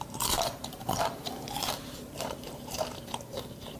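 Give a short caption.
Close chewing of steamed bear shrimp with its shell on: an irregular run of wet crunches as the shell is bitten through.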